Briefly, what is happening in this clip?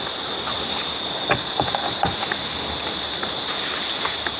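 A steady high-pitched insect drone, with sharp knocks and taps from handling cooking things while fish is seasoned.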